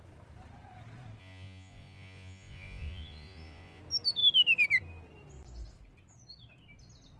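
Blue flycatcher (tledekan) singing: a faint rising phrase, then about four seconds in a loud, fast run of notes falling in pitch, followed by short high chirps.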